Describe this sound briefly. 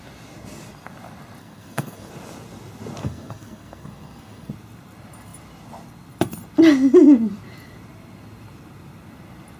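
Light, scattered clicks and clinks of small objects being handled.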